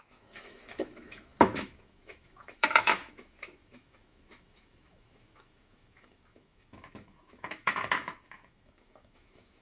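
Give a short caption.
Eating sounds from a bowl of miso soup: short clicks and knocks of chopsticks and a lacquered wooden bowl.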